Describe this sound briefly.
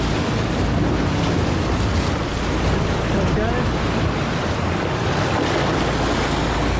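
Water rushing along the hull of a moving boat, with wind on the microphone over the low steady hum of the boat's engine.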